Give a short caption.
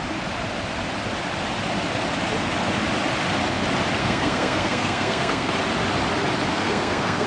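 Small waterfall splashing down over rocks in a stream.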